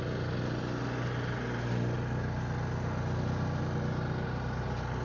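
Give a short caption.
Wacker Neuson DPU reversible plate compactor running steadily: its diesel engine and vibrating plate working as it compacts the soil of a trench floor.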